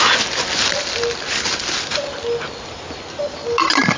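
Forest ambience: a distant bird repeating a low two-note call, the second note lower, about once every second or so, over faint rustling. A few louder crunches or knocks near the end.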